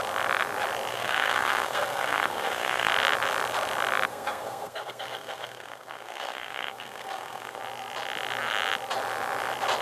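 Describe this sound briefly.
Techno track built from layered, slightly processed rhinoceros beetle sounds: dense clicking over a steady tone.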